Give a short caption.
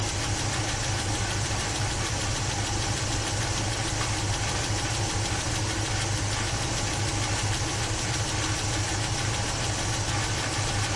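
Chevrolet 350 small-block V8 idling steadily, with the air cleaner off the carburetor.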